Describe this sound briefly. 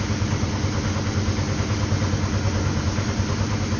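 A steady low mechanical hum made of several even tones, unchanging in level, with a few faint clicks.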